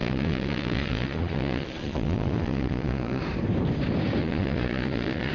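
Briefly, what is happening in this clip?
Wind buffeting the microphone while moving fast downhill, mixed with edges scraping over packed snow.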